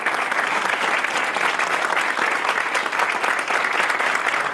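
Audience applauding, a steady, dense clapping of many hands.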